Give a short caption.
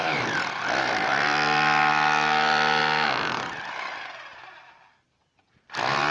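Electric hammer drill in hammer-only mode with a flat chisel bit, chipping a pre-cut groove out of a brick wall. The motor and hammer action run loud, with pitch rising and falling as the bit bites.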